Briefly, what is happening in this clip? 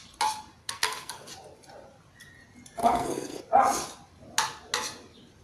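Metal spoon clinking and scraping against a ceramic soup bowl while macaroni soup is eaten: a string of short, sharp knocks.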